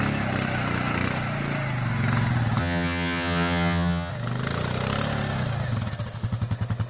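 Yamaha Grizzly 700 ATV's single-cylinder engine running through mud, its pitch rising and falling with the throttle. About six seconds in it settles into an even, pulsing beat at low revs.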